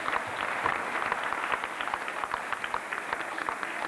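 Audience applauding: many hands clapping, with separate claps standing out.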